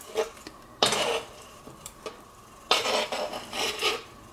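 Knife blade scraping grilled mushrooms and onions across a cutting board into a frying pan, in several short scrapes with the pieces tumbling into the pan.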